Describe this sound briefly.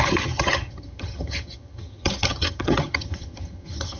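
Paperboard Apple Watch Series 7 packaging being handled and opened: irregular sliding, scraping and rustling of cardboard in short clusters, with a few sharp taps and clicks.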